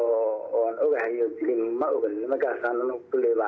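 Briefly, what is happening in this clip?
Speech only: a man talking in Somali.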